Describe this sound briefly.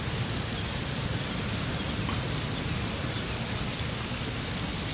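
Steady rush of water flowing over a low rock ledge.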